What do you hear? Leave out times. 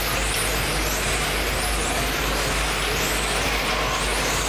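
Several electric 1/10-scale RC touring cars racing around an indoor track. Their motors make high whines that rise and fall as the cars accelerate and brake through the corners, over a steady hall noise.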